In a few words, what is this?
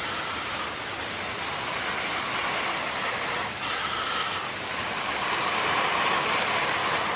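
blowing on tinder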